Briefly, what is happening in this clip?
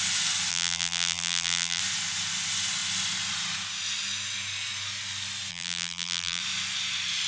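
Fendt 826 Vario tractor's six-cylinder diesel running steadily under load while its Kuhn FC 9530D triple disc mower cuts grass with a strong hiss from the spinning mower discs.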